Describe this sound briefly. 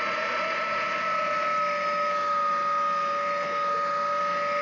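Electric meat grinder running steadily, a motor whine with two steady tones over a hum.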